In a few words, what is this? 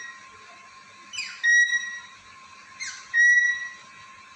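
parrot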